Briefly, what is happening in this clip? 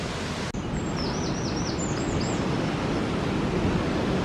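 Wind noise on the microphone, a steady rumbling hiss that grows louder.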